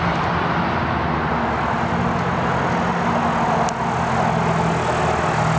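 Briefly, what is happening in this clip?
Eurocopter AS350 Écureuil helicopter flying past: steady turbine and rotor noise.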